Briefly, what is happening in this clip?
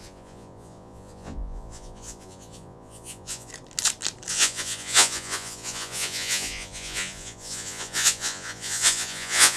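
Foil trading-card pack wrappers crinkling and tearing as packs are ripped open, with cards being handled.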